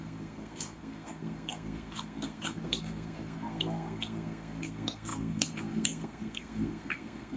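Popcorn being chewed, with many short, irregular crisp crunches, over a steady low hum.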